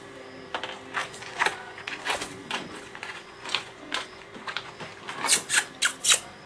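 A string of irregular sharp clicks and taps close to the phone's microphone, with a cluster of four louder ones near the end, over a faint steady hum.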